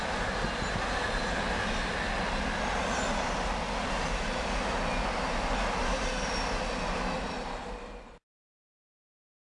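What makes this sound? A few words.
freight train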